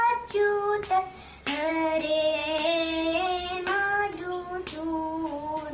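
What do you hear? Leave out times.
A young girl singing Carnatic vocal in raga Sankarabharanam, holding long notes with sliding ornaments.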